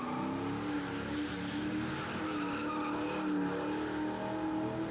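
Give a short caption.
Car doing donuts.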